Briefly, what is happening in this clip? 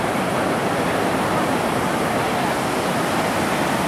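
Surf washing on a beach: a steady, even rush of waves.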